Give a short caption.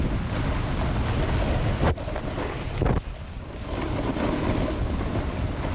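Wind buffeting the microphone over the steady hiss and scrape of a snowboard sliding and carving across packed, groomed snow during a run.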